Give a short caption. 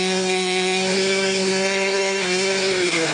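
Stihl two-stroke chainsaw in a chainsaw mill, held at steady high revs as it rips lengthwise through a Douglas fir burl.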